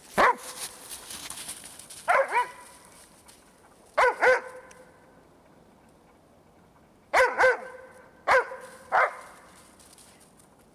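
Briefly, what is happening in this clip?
A young Dobermann barking.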